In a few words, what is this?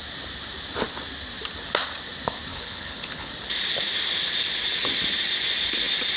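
insects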